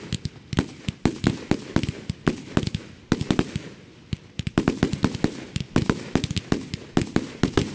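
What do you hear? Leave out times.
Consumer (category F2) firework batteries firing their finale: a few scattered pops.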